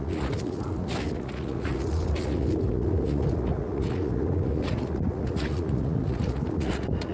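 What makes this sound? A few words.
footsteps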